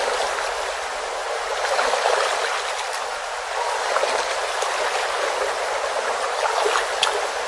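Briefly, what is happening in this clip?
Stream water running steadily over a rocky shallows, with faint trickles and small drips.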